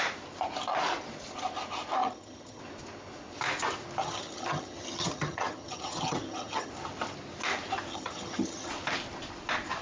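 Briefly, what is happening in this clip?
Kitchen knife chopping garlic and raw chicken on a chopping board: irregular knocks of the blade on the board, some in quick runs, with short rubbing sounds between strokes.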